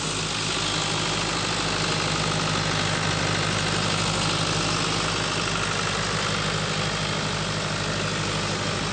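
Old John Deere 2250 tractor running steadily, driving a red straw blower, with the blower's rushing of chopped straw over the engine.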